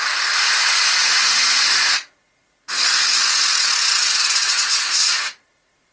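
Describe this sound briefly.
Can of compressed-air duster spraying in two long blasts at a computer case's front fans.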